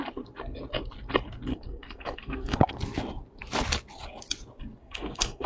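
Close-miked chewing and wet mouth sounds of someone eating dumplings in chili oil: irregular soft clicks and smacks, with a few louder noisy bursts around three and a half and five seconds in.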